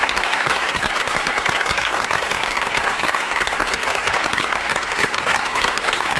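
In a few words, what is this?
crowd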